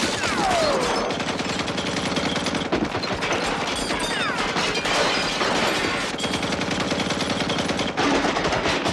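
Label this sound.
machine gun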